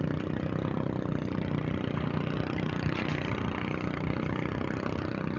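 A small engine idling steadily with an even hum.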